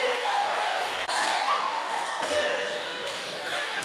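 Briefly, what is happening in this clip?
Crowd of spectators in a gymnasium, many voices talking and shouting at once, echoing in the hall.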